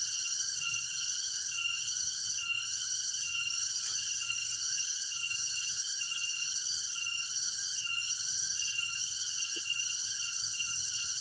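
A steady insect chorus: several high, shrill buzzing tones held without a break, the highest one pulsing slightly.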